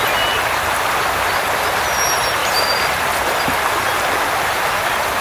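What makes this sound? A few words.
ambient noise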